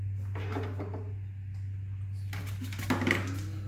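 Handling noise of hands working inside an open solar inverter enclosure: two short bursts of rustling and clatter, the louder about three seconds in, over a steady low hum.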